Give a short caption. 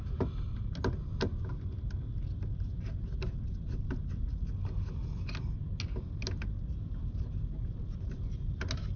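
Screwdriver and fingers working inside a residential circuit breaker panel: scattered metallic clicks, ticks and scrapes as a breaker's wire terminal screw is loosened and its wires handled, over a steady low rumble.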